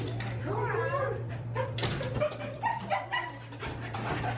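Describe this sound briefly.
Husky whining and yowling excitedly in greeting, a run of rising-and-falling howl-like calls. A steady low hum runs underneath.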